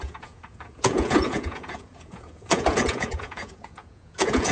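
Small engine of a ride-on lawn mower being pull-started on full choke: three pulls of the recoil starter, about a second and a half apart, each a short burst of cranking. The engine fails to catch.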